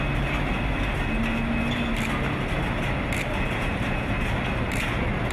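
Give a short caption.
Steady aircraft engine noise on an airport apron.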